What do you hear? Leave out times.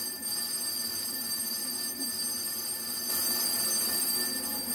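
Metal lathe running as a cutting tool trims the side of a spinning model-engine flywheel.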